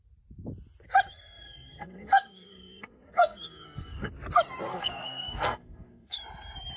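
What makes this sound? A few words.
dog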